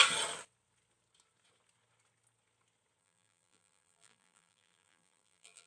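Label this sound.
spatula stirring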